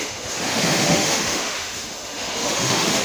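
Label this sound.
sea waves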